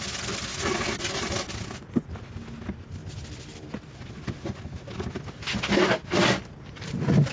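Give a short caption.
Hand rubbing on the wooden dresser drawers: scuff sanding with a fine sanding sponge and wiping down with a rag to clear contaminants before gel stain, a soft rubbing.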